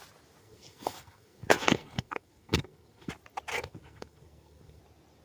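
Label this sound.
footsteps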